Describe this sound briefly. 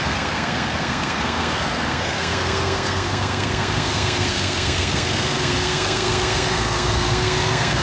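Street traffic.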